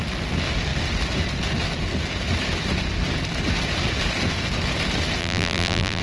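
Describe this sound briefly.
Heavy rain pelting a moving car's windshield and roof, heard from inside the cabin: a steady, dense hiss over a low rumble of tyres on the wet road.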